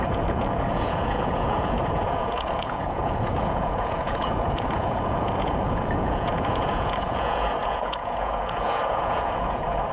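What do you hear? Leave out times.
Continuous riding noise from a mountain bike moving along a snowy trail, heard through a camera mounted on the bike or rider: wind on the microphone mixed with tyre and bike rattle.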